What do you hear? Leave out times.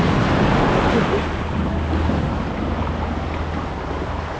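A raft rushing down a water slide: water hissing and splashing around the raft, with wind rumbling on the microphone.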